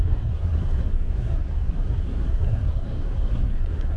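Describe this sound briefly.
Steady low rumble of a coach's engine and tyres heard from inside the moving bus on the highway.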